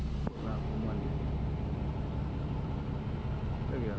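Semi truck's diesel engine running steadily as the truck pulls off, heard from inside the cab; the sound changes abruptly about half a second in.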